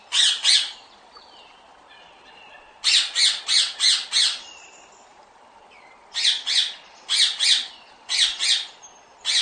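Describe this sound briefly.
Parrot squawking.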